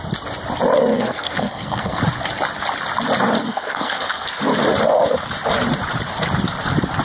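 Dogs wading and splashing in shallow pond water, with a dog giving short barks about a second in and again around five seconds in.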